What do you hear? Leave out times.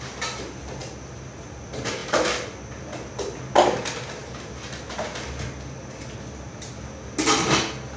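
Scattered knocks and clatters of kitchenware and cupboard doors being handled, about half a dozen.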